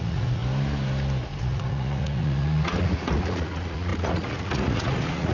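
Suzuki Jimny's engine revving under load as it crawls over rocks, its pitch stepping up and down. From about two and a half seconds in, a run of sharp cracks and knocks sounds over the engine.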